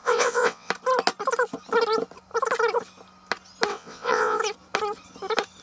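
Large kitchen knife chopping through floured noodle dough onto a wooden table in a run of quick taps. Over it come repeated short, wavering squeaks, about two a second, from an unseen source, with a steady low hum underneath.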